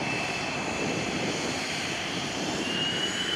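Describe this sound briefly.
Twin turbofan engines of an F/A-18C Hornet taxiing at low power: a steady high whine over a rushing hiss.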